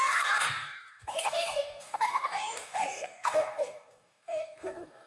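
A child's high-pitched laughter in repeated short bursts, fading toward the end, with a thump at the start and another about half a second in.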